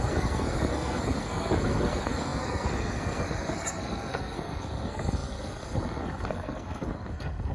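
Diesel engine of a Hidromek wheel loader running under load while it works the snow, a steady dense rumble mixed with wind buffeting the microphone; it grows a little quieter in the second half.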